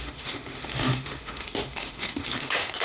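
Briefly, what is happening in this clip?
Black plastic mailer bag wrapped in clear packing tape crinkling and tearing as a box cutter slits it open, an irregular run of rustles and sharp crackles.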